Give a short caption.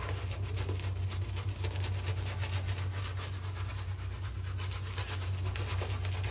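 Shaving brush scrubbing thick lather onto a bare scalp: a soft, fast bristly rasping, over a steady low hum.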